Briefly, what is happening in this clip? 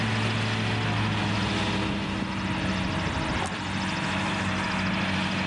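Claas Jaguar 970 self-propelled forage harvester running under load while chopping triticale, with a tractor running alongside.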